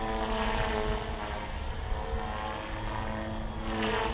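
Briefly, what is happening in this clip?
MSH Mini Protos electric RC helicopter in flight: a steady motor-and-rotor whine that rises and falls in pitch and loudness, over and over, as it manoeuvres overhead.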